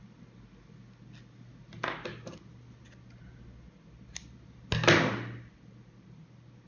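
Handling noises on a tabletop over a steady low hum: a short clatter about one and a half seconds in and a louder, longer one about four and a half seconds in.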